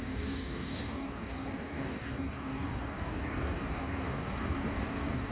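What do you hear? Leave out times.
Autorack freight cars of a long manifest train rolling past, their steel wheels on the rails making a loud, steady rumble.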